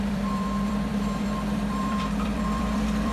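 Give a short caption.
Bobcat skid steer's diesel engine running as it works a soil conditioner through the dirt, growing louder as the machine comes closer.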